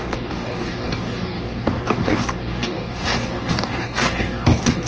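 Hands working a zippered inside pocket of a soft bow case: fabric rustling and scattered small clicks, with one sharper knock about four and a half seconds in.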